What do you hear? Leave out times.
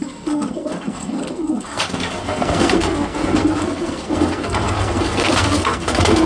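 Domestic pigeons cooing, low calls repeated over and over, with a few brief loud bursts that fit wings flapping.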